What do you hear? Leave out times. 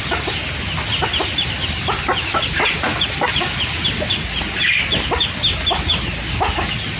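Chickens clucking.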